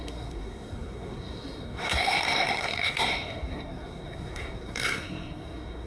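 Three-ball plastic lung exerciser (incentive spirometer) being handled with plastic clicks and rattles, and a hard breath blown through it for about a second near the middle, with a shorter puff about two seconds later. The balls stay at the bottom of their tubes.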